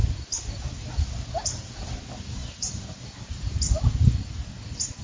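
Wind rumbling on the microphone, with a faint high chirp repeating about once a second and two short rising calls.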